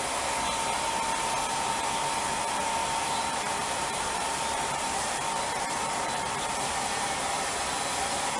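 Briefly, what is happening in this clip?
Handheld hair dryer blowing steadily on the skin to dry freshly sprayed tanning solution, with a thin steady whine in the airflow.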